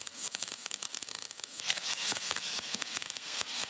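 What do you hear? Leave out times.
MIG welding arc on steel tubing.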